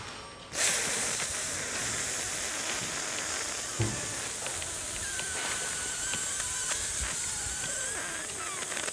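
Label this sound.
breathalyser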